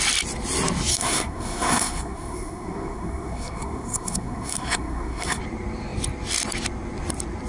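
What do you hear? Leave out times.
Lego Technic plastic pieces clicking and snapping together as they are handled and pressed into place. Irregular sharp clicks, a dozen or so, with pauses between.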